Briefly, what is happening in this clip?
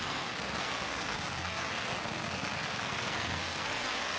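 Fireworks bursting into masses of crackling stars: a dense, steady crackle of countless tiny pops.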